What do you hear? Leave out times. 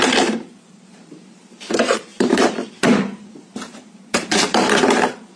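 A plastic desk cable-grommet cap rattling and clattering in its hole in about six short bursts with pauses between.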